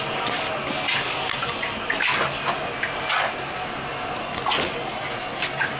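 Bathwater in a tub splashing and dripping faintly, with a handful of short sharp splashes and clicks.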